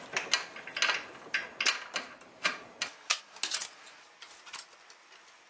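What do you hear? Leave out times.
Light metal clicks and taps as a scroll saw blade is threaded through the next starting hole and clamped back in for an interior cut.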